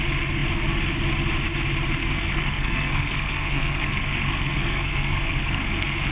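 Motorcycle engine running steadily at highway cruising speed, with constant wind and road noise rushing past the mount-fixed camera.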